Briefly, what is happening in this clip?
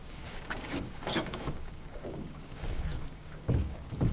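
A fishing pot hauled up by hand over a boat's side: water splashing and the wet line rubbing as it comes in.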